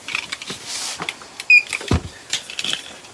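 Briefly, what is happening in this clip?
Handling noise.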